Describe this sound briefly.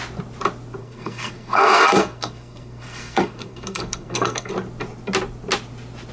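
Wooden hive boxes and bar clamps being handled on a workbench during glue-up: scattered knocks and clicks of wood and clamp jaws.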